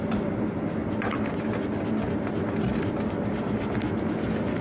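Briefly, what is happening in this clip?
Fingers and a marker rubbing and scratching on a sheet of paper, with a few sharp taps and knocks, over a steady background hum.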